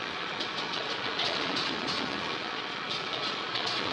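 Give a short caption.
Corrugated cardboard partition assembly machine running.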